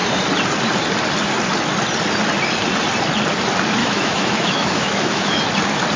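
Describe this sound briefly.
Shallow stream running over a pebble bed: a steady trickle and burble with many small, quick plinks of water throughout.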